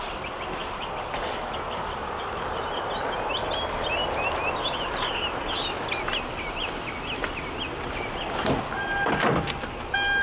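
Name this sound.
car door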